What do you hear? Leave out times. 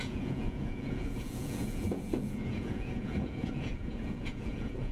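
Kita-Osaka Kyuko 9000 series subway train running through a tunnel, heard from inside the front car behind the driver's cab: a steady rumble of wheels and running gear under loud air-conditioning noise, with scattered clicks over the rail joints.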